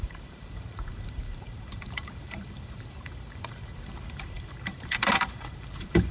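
Trotline being handled over the side of a small fishing boat: faint clicks and rustles over a low rumble, with one sharp knock about five seconds in and a softer thud shortly after.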